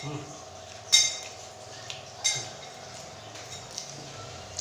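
Three short, ringing clinks of tableware, about a second apart, over a steady low hum.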